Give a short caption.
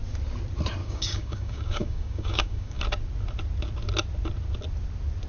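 Irregular clicks and short crackles of a plastic screw cap being twisted off a soda bottle, over a steady low hum.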